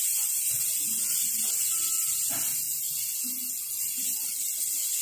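Beef steak sizzling on a hot stone plate, a steady high hiss as it is being cut.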